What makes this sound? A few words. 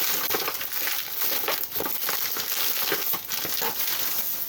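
plastic bag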